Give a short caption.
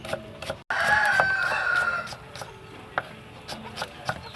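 A kitchen knife slicing shallots on a wooden chopping block.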